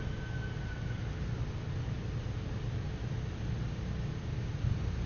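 Steady low rumble of outdoor background noise, with a faint high whine that stops about half a second in.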